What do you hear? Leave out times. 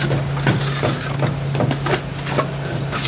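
Steel masonry trowel scraping fibre-reinforced render mortar off a steel float and pressing and smearing it onto a block-wall jamb: irregular scrapes and light taps of metal on mortar, a few sharper clicks among them, over a steady low hum.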